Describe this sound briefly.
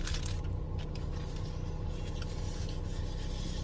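Paper napkin rustling and rubbing as a mouth is wiped and the napkin crumpled.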